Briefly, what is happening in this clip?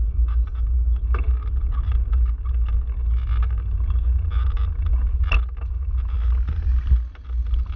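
Wind buffeting the microphone of a handlebar-mounted action camera on a moving bicycle: a steady, loud low rumble with tyre and road noise.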